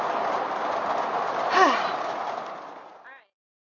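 Heavy rain falling on an RV, heard from inside as a steady, pretty loud hiss that fades out and stops about three and a half seconds in. A short breathy voice sound cuts in about two seconds in.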